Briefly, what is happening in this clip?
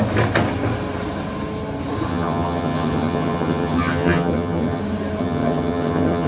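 Hitachi Zaxis 210-5G excavator's diesel engine running under load, with a whine that comes and goes as the boom and bucket are worked in mud.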